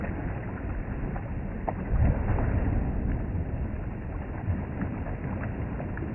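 Pool water splashing and sloshing as a dog paddles through it, with scattered small splashes and drips over a steady wash of moving water.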